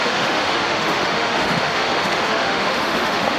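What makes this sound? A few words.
stream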